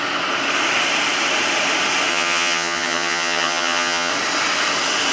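Hot air rework station blowing a steady rush of air from its handpiece, used without a nozzle, heating a phone motherboard's metal shield to loosen its solder for removal.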